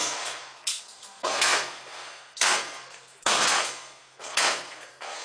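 A semi-automatic pistol fired in slow, steady succession: about seven shots roughly a second apart, each followed by a ringing echo that dies away before the next shot.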